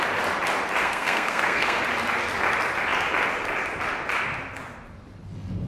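Audience applauding in a concert hall, the clapping dying away about four and a half seconds in.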